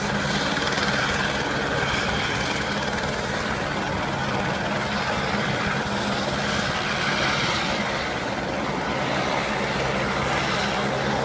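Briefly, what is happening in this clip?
Single-engine light helicopter running.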